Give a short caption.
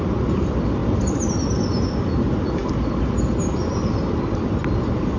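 Steady outdoor background hiss and rumble, with high, thin calls of small songbirds.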